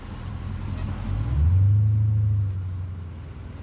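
Car engine and road noise heard from inside the cabin while driving: a low rumble that swells about halfway through and then eases off.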